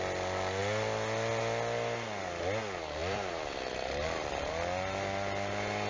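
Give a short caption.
Two-stroke petrol chainsaw cutting through a thin fallen branch, held at a steady high throttle through each cut.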